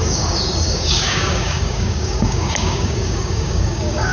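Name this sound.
rooster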